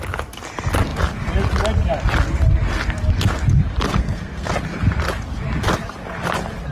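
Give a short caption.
Footsteps crunching on a gravel road at a steady walking pace.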